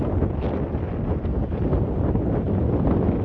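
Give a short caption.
Wind of 30 knots and more buffeting the microphone: a loud, rushing noise that swells and eases with the gusts.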